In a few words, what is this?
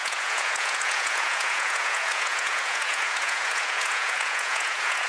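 applause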